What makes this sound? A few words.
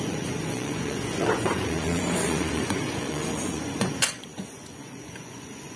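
toner cartridge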